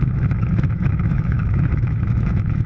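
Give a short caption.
Bobsled running down an ice track, heard from inside the sled: a loud, steady rumble of the steel runners on the ice with the hull rattling and vibrating.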